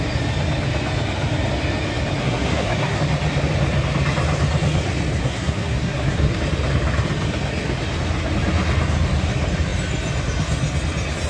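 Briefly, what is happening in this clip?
Freight train of open-top hopper and gondola cars rolling past, a steady rumble of steel wheels on rail with some clickety-clack over the rail joints.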